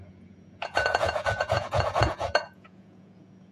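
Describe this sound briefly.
An onion being grated on a fine metal hand grater: rapid rasping strokes in five runs, broken by short pauses.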